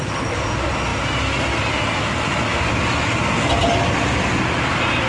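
Steady road noise from riding in a moving vehicle: a low engine and tyre rumble that runs evenly without separate events.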